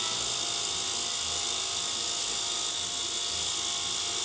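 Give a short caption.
Bench grinder running with a wire wheel brushing rust off steel parts, cleaning them for welding: a steady motor whine under the scratchy hiss of the wire on metal.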